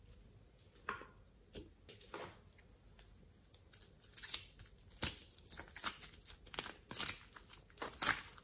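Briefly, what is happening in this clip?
Fingers squeezing and pulling glossy slime and scooping soft slime and clay out of plastic tray compartments.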